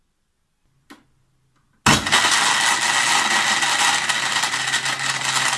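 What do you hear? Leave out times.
A few short clinks.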